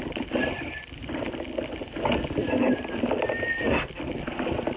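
Slime with small foam pieces mixed in being squished and kneaded by hand: irregular wet crackling and squelching, with a few short thin squeaks.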